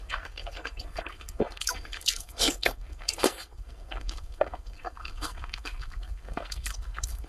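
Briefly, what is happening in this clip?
Close-up eating sounds of soft, wet food taken from a broth: many short lip smacks and chewing clicks.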